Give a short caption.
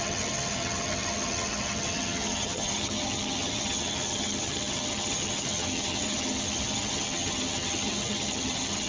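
Coleman 533 gasoline camp stove's pressurized burner running, a steady rushing noise.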